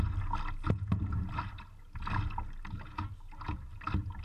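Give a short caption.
Double-bladed kayak paddle strokes, the blades splashing into the water with many small sharp splashes and drips, over an uneven low rumble from the camera's microphone.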